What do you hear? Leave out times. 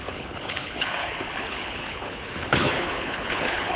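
Ice hockey play: skate blades scraping the ice in a steady hiss, with sharp clacks of sticks on the puck scattered through.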